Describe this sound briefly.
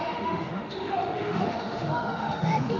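Basketball game play in a large indoor hall.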